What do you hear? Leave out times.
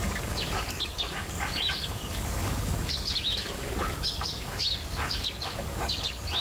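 A busy chorus of small songbirds chirping, many short calls overlapping, over a steady low rumble.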